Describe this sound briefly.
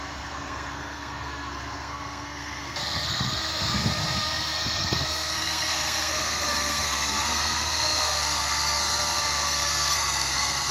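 Massey Ferguson 385 tractor's Perkins four-cylinder diesel engine running under load while driving a rotavator through the soil.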